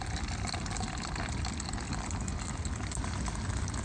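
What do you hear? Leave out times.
Liquid pouring in a thin stream from a stainless steel pot through the strainer holes in its lid into a metal mug: a steady trickle and splash.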